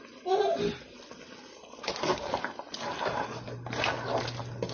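Wooden spoon stirring pieces of curry goat in a pot of simmering sauce: soft scrapes, light knocks and wet sloshing. A low steady hum comes in a little past halfway.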